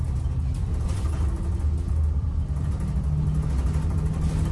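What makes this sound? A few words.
bus engine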